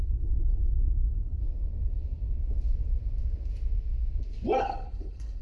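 A deep, steady low rumble that fades over the last second. About four and a half seconds in, one short, loud pitched cry rises above it.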